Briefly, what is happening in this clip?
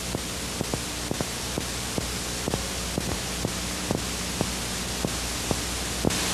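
Steady hiss and low hum of old analog videotape.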